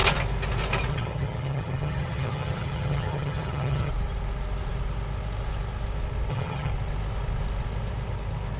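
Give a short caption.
Zetor 7245 tractor's four-cylinder diesel engine running steadily.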